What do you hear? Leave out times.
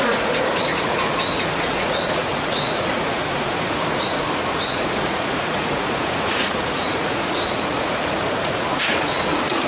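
A continuous, high-pitched insect chorus, with short chirps recurring over it.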